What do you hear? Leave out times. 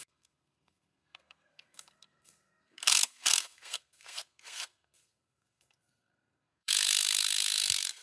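Cordless drill-driver spinning bolts out of an old truck engine's crankcase: three short runs.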